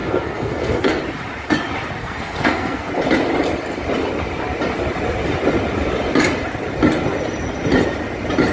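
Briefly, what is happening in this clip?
Passenger coaches of a departing train rolling past at low speed.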